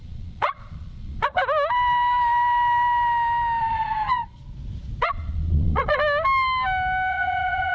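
Double Talkin' Dog double-reed howler call blown to imitate coyote howls: two long howls, each opening with a warbling rise and then held on a steady, slowly falling note, the second lower than the first. These are the soft locator howls used on first sitting down to announce a coyote in the area.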